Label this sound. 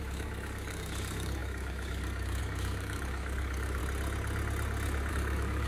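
tractor engine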